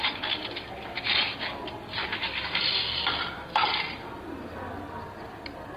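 Handling noise close to the microphone: cloth rustling with a run of small clicks and taps. There is one sharper click about three and a half seconds in, then it settles.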